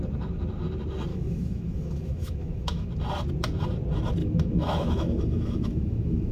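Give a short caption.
Plastic scraping tool scratching adhesive residue off the metal battery bay of a MacBook Pro, in short quick strokes.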